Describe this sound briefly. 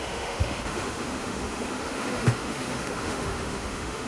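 Mountain stream running over rocks, a steady rush of water.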